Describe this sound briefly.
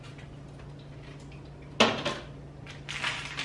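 Knocks and clatter of grocery items and containers being set down and moved around on refrigerator shelves.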